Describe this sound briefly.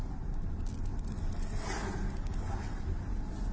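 Steady road and engine rumble heard from inside a moving car's cabin.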